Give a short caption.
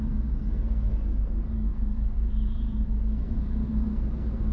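Car engine and road rumble heard from inside a car in slow traffic, steady and low.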